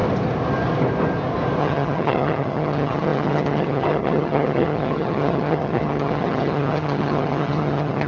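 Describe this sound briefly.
R32 subway car running through a station, heard from inside the lead car: a steady rumble and rattle with scattered clicks from the wheels over the rail joints.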